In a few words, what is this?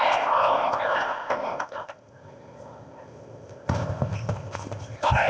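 table tennis ball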